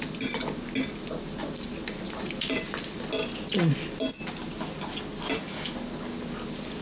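Eating utensil clinking and scraping against a bowl while eating: irregular sharp clicks, about a dozen strokes scattered through.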